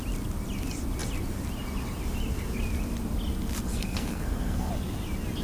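Steady wind rumbling on the microphone, with a few faint bird chirps scattered through it.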